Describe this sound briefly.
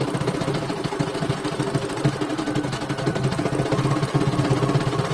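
CNY E900 computerized embroidery machine stitching steadily: the needle bar running at a fast, even rhythm over the motor's hum.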